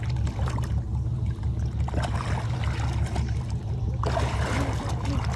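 Water splashing and sloshing at a whale shark's open mouth against the side of a small boat, with a louder splash about four and a half seconds in, over a steady low rumble.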